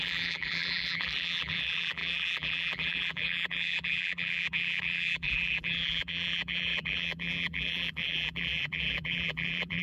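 Kingfisher nestlings begging in a harsh, raspy chorus of rapid calls, about three a second, without pause.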